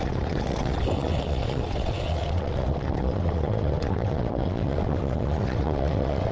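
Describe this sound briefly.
Wind buffeting the microphone: a loud, steady low rumble with a few faint ticks.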